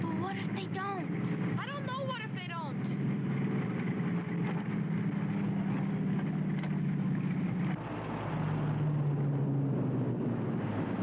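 City bus engine drone heard from inside the passenger cabin, steady, stepping down to a lower pitch about seven and a half seconds in.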